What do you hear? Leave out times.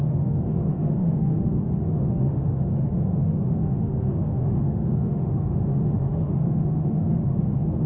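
Steady in-flight cabin noise of a Boeing 747-8 airliner: a constant, even, low drone of engines and airflow heard from a window seat, with no change in level.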